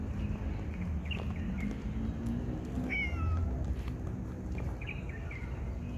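A cat meows once about two and a half seconds in, a single call that falls in pitch.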